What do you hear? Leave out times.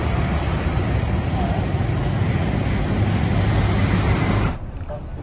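Steady engine and road-traffic noise with a low hum.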